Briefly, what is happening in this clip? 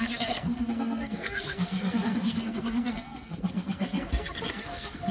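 Herd livestock bleating: a string of drawn-out, wavering calls, several of them overlapping.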